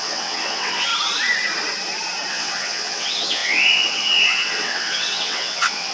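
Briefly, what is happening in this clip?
Forest ambience: a steady high-pitched insect drone.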